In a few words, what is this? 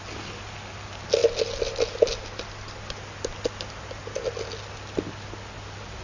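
spoon scraping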